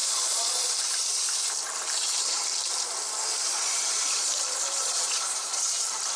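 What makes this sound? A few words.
water sprayer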